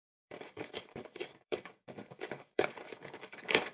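Packaging of a cardboard Pokémon card collection box being handled and opened: crinkling and tearing in several short runs, with brief silent gaps between them.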